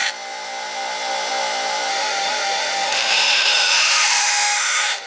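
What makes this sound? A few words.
bench grinder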